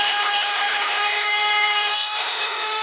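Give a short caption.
Angle grinder with a thin cut-off disc cutting a steel tool blank.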